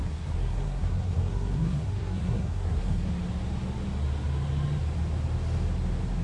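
Volvo B9TL double-decker bus's six-cylinder diesel engine and drivetrain running as the bus drives, heard from the upper deck: a steady low drone whose engine note shifts a little in pitch partway through.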